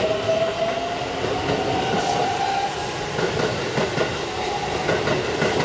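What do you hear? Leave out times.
Keikyu 1000 series electric train pulling away.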